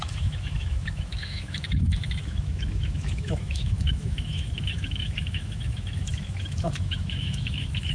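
Hands digging and feeling through wet paddy mud and shallow water, with faint squelches and splashes over a low steady rumble. One louder thump comes about two seconds in.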